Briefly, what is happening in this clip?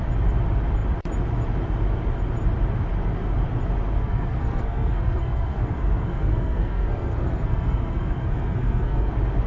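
Steady engine and tyre road noise of a Maruti Suzuki Baleno driving, heard inside the cabin, with a few faint clicks now and then.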